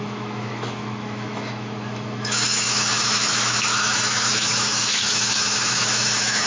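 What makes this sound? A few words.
faucet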